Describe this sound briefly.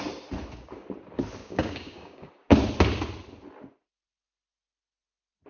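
Aikido practice on a mat: bare feet stepping and stamping, keikogi and hakama cloth snapping, and bodies thudding onto the mat as a throw is done.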